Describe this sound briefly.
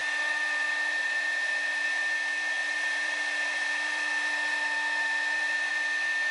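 CNC router spindle running with a steady high-pitched whine while its bit engraves a sheet of acrylic.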